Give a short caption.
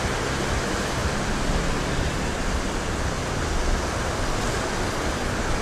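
Sea surf breaking and washing up onto a sandy beach: a steady rushing noise.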